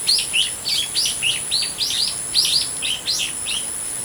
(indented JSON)
{
  "title": "紅頭森林生態區, Ponso no Tao - Birds singing",
  "date": "2014-10-29 16:19:00",
  "description": "Birds singing\nZoom H2n MS +XY",
  "latitude": "22.01",
  "longitude": "121.57",
  "altitude": "57",
  "timezone": "Asia/Taipei"
}